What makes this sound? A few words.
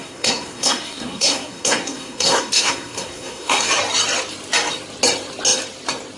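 stirring pan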